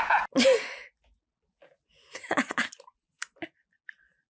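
A woman's brief, soft laughter, then a single sharp click about three and a half seconds in.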